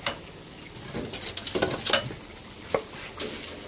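Kitchen utensils clinking and knocking against pots and dishes during cooking: a handful of scattered, irregular clinks.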